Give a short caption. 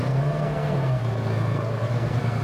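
BMW F13 M6's twin-turbo V8 running at idle while parked.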